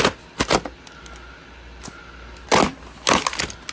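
Plastic VHS clamshell case being handled and opened, giving a series of sharp plastic clicks and snaps: two within the first second, then a quicker cluster of about four near the end.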